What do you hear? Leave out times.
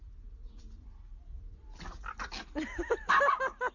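Dogs play-fighting: low growling.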